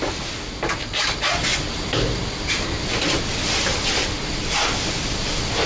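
Someone climbing a wooden door: a run of scrapes, rubs and knocks as shoes, legs and clothes brush and bump against the door panel, about a dozen strokes in all.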